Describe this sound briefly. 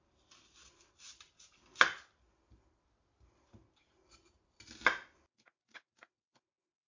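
Chef's knife cutting a red onion on a bamboo cutting board.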